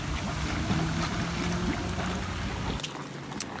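Hot tub jets churning the water, a steady rushing and bubbling that cuts off abruptly about three seconds in.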